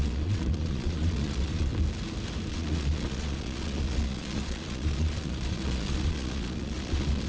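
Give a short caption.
Heavy rain drumming on a car's roof and windshield, heard from inside the cabin as a steady, dense patter over a low rumble.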